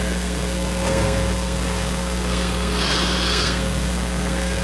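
Pause in speech: room tone with a steady low electrical hum, and a faint breath about two and a half seconds in.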